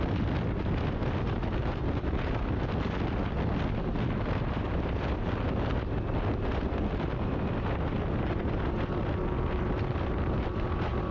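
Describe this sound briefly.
Steady wind rush buffeting the microphone on a Can-Am Ryker 900 three-wheeled motorcycle moving at road speed.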